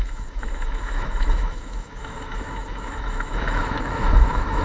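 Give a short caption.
Mountain bike rolling down a loose gravel trail, heard through a helmet-mounted camera: tyre and trail noise with small rattles and clicks, and wind buffeting the microphone in uneven low gusts.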